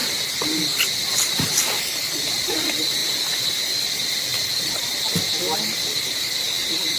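Insects buzzing in a steady, high, continuous drone, with faint short sounds scattered over it.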